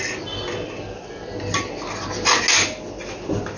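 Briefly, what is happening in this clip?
Metal forks and spoons clinking against a steel mixing bowl as a bread slice is turned in egg batter: a string of sharp clinks.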